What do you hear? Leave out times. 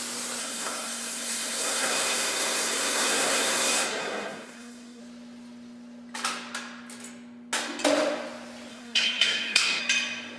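DHC2000 oxy-acetylene torch cutting steel.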